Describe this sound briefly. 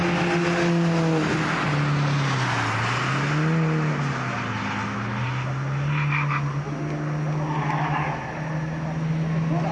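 Several cars' petrol engines revving hard and changing gear as they lap a race track, the engine note rising and dropping again and again as each car passes.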